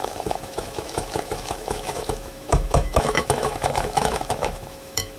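Wire balloon whisk stirring flour into an egg-yolk and yogurt batter in a glass bowl, the wires clicking quickly against the glass, louder and busier from about halfway on. One sharp click just before the end.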